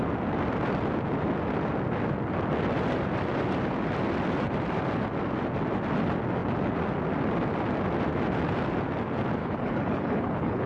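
Strong wind blowing across the microphone, a steady rushing noise.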